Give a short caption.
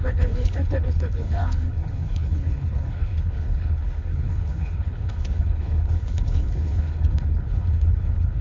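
Steady low rumble of a car's engine and tyres heard from inside the cabin while driving on a gravel road, with faint voices briefly in the background.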